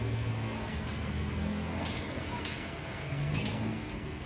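Diesel injection pump test bench running with a steady low mechanical hum while it drives a 6D16 injection pump for calibration. About five short, sharp clicks sound over the later part.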